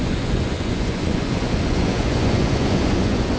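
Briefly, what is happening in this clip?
Raptor RC model plane heard from a camera riding on board in flight: motor and propeller noise with wind rushing over the microphone, and a thin high whine that slowly rises and falls.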